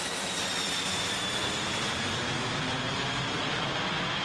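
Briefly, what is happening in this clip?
Boeing 747-400 freighter's four jet engines passing low overhead.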